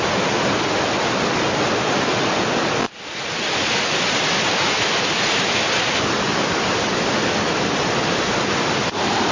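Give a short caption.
Rushing white water of river rapids and a waterfall, a steady dense rush of water, broken by three short sudden dropouts where the shots change.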